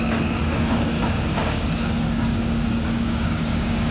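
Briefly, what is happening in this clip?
CAT 320C hydraulic excavator's diesel engine running steadily under working load, with a whine that comes and goes as it digs and swings.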